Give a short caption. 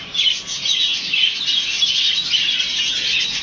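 A large flock of budgerigars chattering and warbling without pause: a dense, high twittering of many birds at once.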